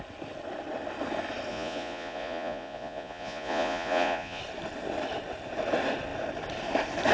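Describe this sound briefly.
Skis scraping and hissing over firm, packed snow as a skier links turns down a groomed slope.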